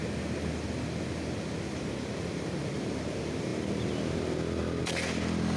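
A single air-rifle shot about four and a half seconds in: one sharp crack over a steady low hum.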